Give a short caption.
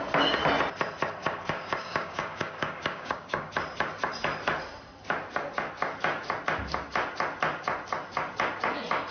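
Knife shredding red cabbage on a cutting board.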